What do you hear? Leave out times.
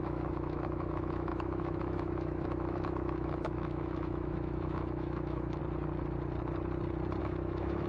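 A steady machine drone holding one constant hum over a low rumble, with light clatter and scraping over it.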